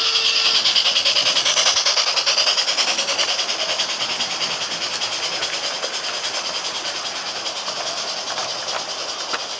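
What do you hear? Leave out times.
HO-scale model trains running on a layout: a steady rolling and whirring of wheels and motors on the track with fine rapid clicking.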